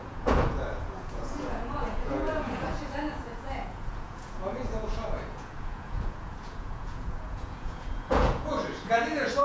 Višnjan, Croatia - walk at the top of the village